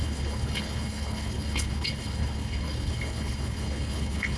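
Steady low motor hum, with a few light metallic clicks of a screwdriver prying a metal shim on a brake pad, about two seconds in and again near the end.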